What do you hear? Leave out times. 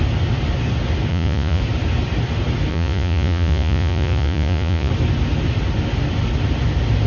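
Steady low background rumble with an even hiss above it, unchanging, with no distinct sounds standing out.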